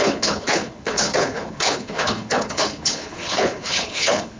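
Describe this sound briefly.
Metal throttle rod being fed by hand through a Porsche's underbody, sliding and catching on the chassis in a run of irregular light clicks, knocks and scrapes.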